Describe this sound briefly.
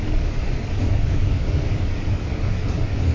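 Volvo B9TL double-decker bus in motion: a steady low engine and road rumble.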